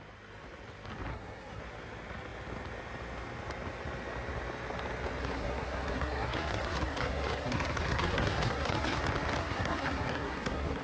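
Bajaj Dominar 250 single-cylinder motorcycle riding on the road with wind rushing over the microphone. Its engine note climbs slowly and the whole sound grows steadily louder as it picks up speed. Wind buffeting grows rougher in the second half.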